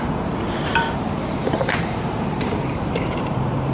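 A few light metallic clinks of a wrench on a steel clamp bolt as the bolt is snugged, about a second in and again just before two seconds, over faint steady shop room tone.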